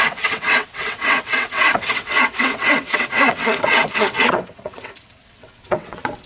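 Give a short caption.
Metal-framed bow saw cutting through an old wooden plank in quick back-and-forth strokes.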